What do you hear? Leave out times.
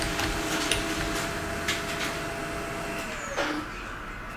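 Printer running as it prints a page: a steady whine with scattered clicks.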